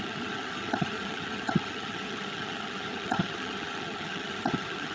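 Four computer mouse clicks spaced over a few seconds, each a sharp click followed right away by a softer one, over a faint steady room hum.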